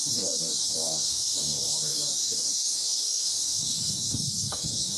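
A chorus of insects, a steady high-pitched drone with no break.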